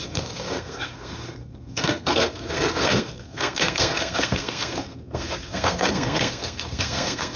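A cardboard shipping box being opened: a box cutter slicing through the packing tape, the tape pulled away and the flaps scraping and rustling, heard as irregular runs of sharp scratches and crackles with short pauses between.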